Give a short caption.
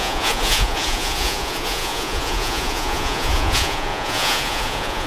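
Steady rush of a mountain river.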